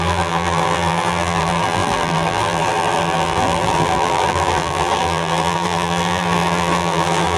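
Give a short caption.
Tractor engine running steadily under load while it pulls a two-axle slurry tanker with a soil injector.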